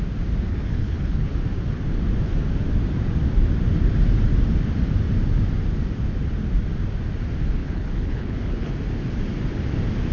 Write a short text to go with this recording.
Recorded with a Zoom H4N and electret microphones placed down a rabbit hole.